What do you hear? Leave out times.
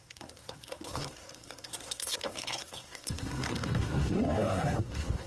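Close fabric rustling and handling noise with scattered small clicks.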